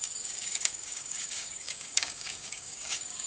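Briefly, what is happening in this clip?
Bamboo strips clicking and clattering against each other as they are handled and fitted into a lattice fence, a scatter of short sharp knocks.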